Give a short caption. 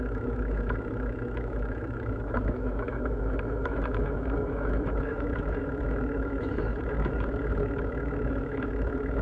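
Riding noise from a moving bicycle.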